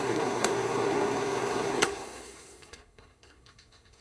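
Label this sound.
film projector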